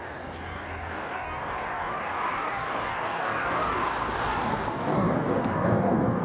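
An airplane passing overhead, its engine noise growing steadily louder and turning deeper in the last couple of seconds.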